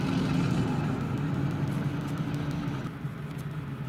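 Heavy farm machinery's engine running steadily, a little quieter after about three seconds.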